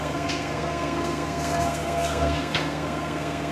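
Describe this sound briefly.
Skid steer engine running steadily under load while back-dragging with a tilted tooth bucket.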